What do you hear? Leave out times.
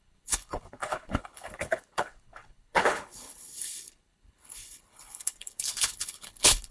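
Foil trading-card packs being torn open and their wrappers crinkled by hand: a run of short, sharp rips and crackles at irregular intervals.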